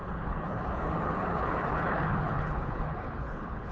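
A road vehicle passing by: its noise rises to a peak about halfway through and then fades away.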